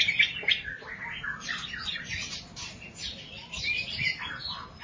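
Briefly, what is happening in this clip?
White-rumped shama singing in bursts of quick, varied phrases, fast chattering runs mixed with whistled notes and harsh squawks.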